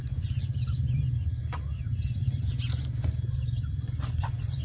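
Scattered short bird chirps, likely from the chickens, over a steady low rumble.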